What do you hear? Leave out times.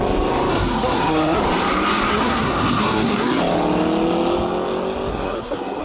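A muscle car accelerating hard past.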